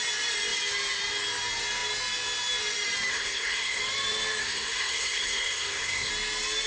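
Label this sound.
RC helicopter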